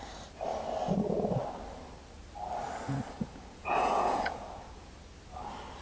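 A man breathing heavily in distress, with four audible breaths a second or two apart.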